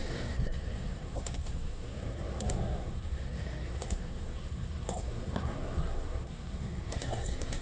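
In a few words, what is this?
computer mouse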